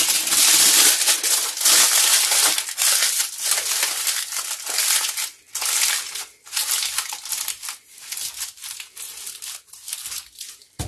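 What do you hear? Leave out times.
Aluminium foil being gathered and crumpled by hand into a parcel.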